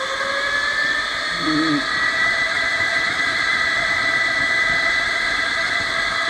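Electric go-kart motor whining under way, its pitch rising a little over the first two seconds and then holding steady, over tyre and track noise.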